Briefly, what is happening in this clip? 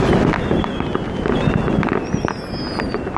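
Fireworks going off: a rapid, irregular string of sharp pops and bangs from many bursting shells.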